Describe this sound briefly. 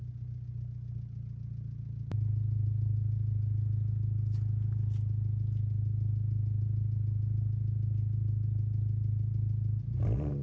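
Volkswagen MK7 GTI's 2.0-litre turbocharged four-cylinder idling shortly after a cold start, heard through a titanium cat-back exhaust and high-flow catted downpipe.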